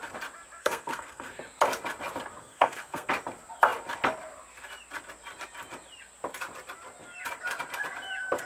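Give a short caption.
Chopping herbs on a wooden cutting board with a handmade ulu knife: a run of irregular sharp knocks as the blade strikes the board.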